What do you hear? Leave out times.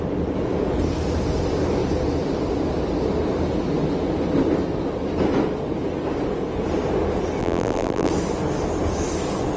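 Metro train heard from inside the car while running: a steady rumble of wheels and running gear on the rails, with a few sharp clacks over rail joints.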